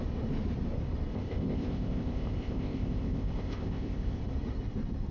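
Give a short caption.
Freight train of tank wagons passing over a level crossing.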